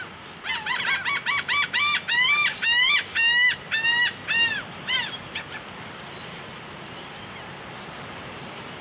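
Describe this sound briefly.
Laughing gulls calling.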